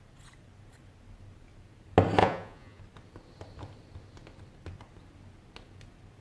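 A short spray from an aerosol can aimed at the edge of a phone, about one and a half seconds in, lasting around half a second. Around it come faint clicks and rubbing as fingers handle the phone's glass back.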